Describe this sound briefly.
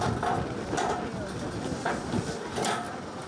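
Location sound that changes with the shots.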